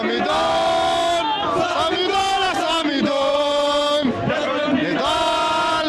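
Large crowd of protesters chanting a slogan in unison, in loud held phrases about a second long, one after another, with a short break about four seconds in.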